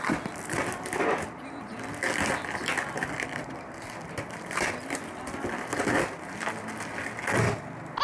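Clear plastic wrap and packing tape being torn and crinkled off a cardboard box, in irregular bursts, with a louder thump on the box shortly before the end.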